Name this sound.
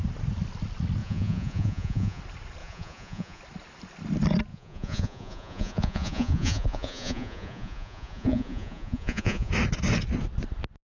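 wind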